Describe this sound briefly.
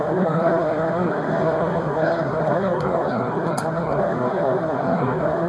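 A tobacco pipe being relit with a lighter flame held to the bowl: a steady rushing noise with a few faint clicks.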